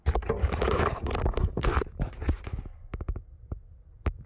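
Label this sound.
camera handling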